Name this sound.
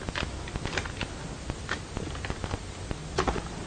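plastic wrap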